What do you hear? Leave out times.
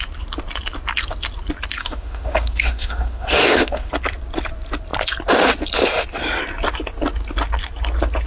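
Close-miked eating of noodle soup: chewing, with noodles slurped in from chopsticks, heard as many short, irregular mouth noises.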